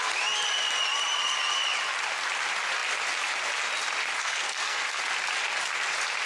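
Audience applauding, with dense, steady clapping throughout. A single high held note sounds over it for about a second and a half near the start.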